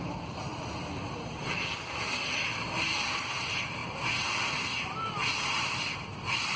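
Steam hissing out of the hood-mounted stack of a steam-powered 6x6 Jeep in a series of loud bursts about a second long each, starting about one and a half seconds in.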